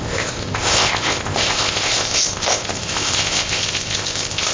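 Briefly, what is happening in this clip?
Plastic packaging and cardboard being handled during unboxing: irregular bursts of crinkling cellophane and rustling, scraping cardboard box flaps.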